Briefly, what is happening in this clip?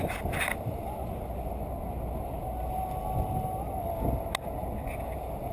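Steady, muffled rush of wind and water around a small sailboat under way.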